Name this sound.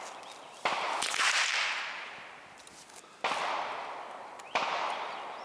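gunshot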